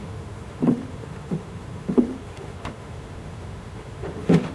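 A few short knocks and rubs from the multimeter and its test leads being handled while the probes are held on the battery terminals, the loudest about four and a half seconds in.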